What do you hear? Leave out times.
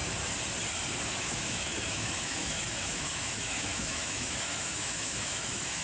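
Steady hiss and rumble of a narrow-gauge steam train.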